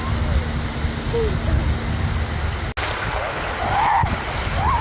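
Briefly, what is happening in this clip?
Seaside shore ambience: small waves washing in over shallow water and wet sand, with scattered distant voices and calls.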